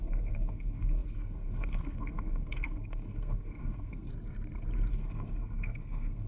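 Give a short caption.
Windsurf board sailing over choppy water: a steady low rumble of water rushing and slapping against the hull.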